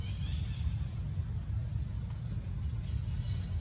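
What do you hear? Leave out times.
Forest ambience: insects drone steadily at a high pitch over a low rumble.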